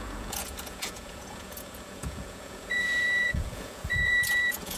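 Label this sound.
car warning chime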